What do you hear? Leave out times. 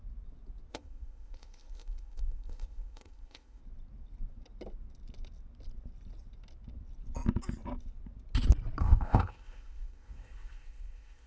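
Knocks and rattles of gear and the handheld camera being handled aboard a small outrigger boat, over a steady low rumble.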